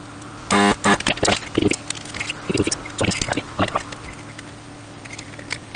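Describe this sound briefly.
Light clicks and taps of a circuit board and tools being handled on a workbench.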